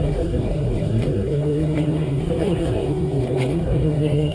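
A Subaru rally car's engine running hard at speed on a gravel road, with tyre and road rumble and a few sharp ticks of gravel. The engine pitch shifts as the revs change. Two in-car recordings of the same car are heard at once, one in each stereo channel.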